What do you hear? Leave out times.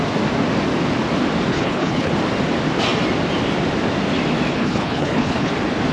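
Steady outdoor city ambience.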